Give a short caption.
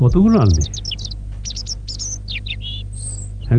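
Small birds chirping in short, high, repeated calls throughout, over a steady low hum.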